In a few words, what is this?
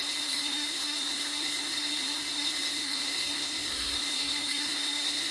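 electric drill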